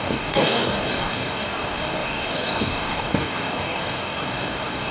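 A single sharp clunk with a brief ringing tail about half a second in: the rider mower's cutting deck dropping to its lowest position on the lift linkage. Faint bird chirps follow.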